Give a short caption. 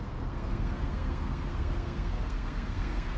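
Town street traffic.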